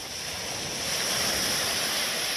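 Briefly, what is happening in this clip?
Lake Michigan waves washing onto a pebbly shore.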